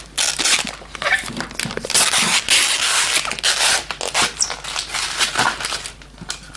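Clear protective plastic film being peeled off a new external hard drive's glossy casing: irregular crinkling and tearing, densest in the middle.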